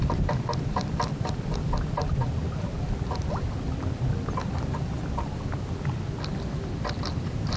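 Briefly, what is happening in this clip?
Spinning reel being wound as a lure is retrieved, giving clusters of small irregular clicks and ticks over a low rumble of wind on the microphone.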